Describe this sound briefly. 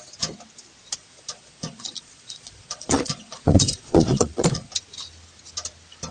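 Metal parts clinking and clanking as they are handled, with a light scratching of a marker.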